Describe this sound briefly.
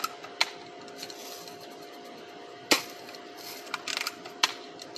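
Daisy Red Ryder lever-action BB gun being shot repeatedly.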